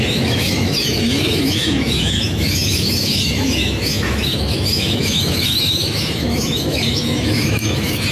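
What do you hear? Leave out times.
Many small birds chirping and chattering together in a dense, unbroken high-pitched chorus.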